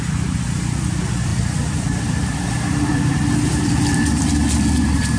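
A motor engine running steadily with a low rumble, growing louder in the second half.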